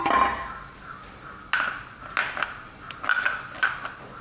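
Steel gears and their shaft from a Chamberlain 9G tractor's front gearbox clinking against each other and the gearbox housing as the gear shaft is slid out: several sharp metal clinks, each with a short ring.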